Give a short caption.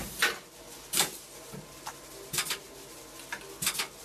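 Rilecart R500 calendar wire-binding machine at work.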